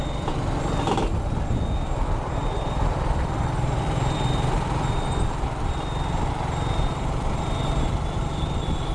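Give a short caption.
Steady drone of a motorcycle being ridden through city traffic: engine and road noise.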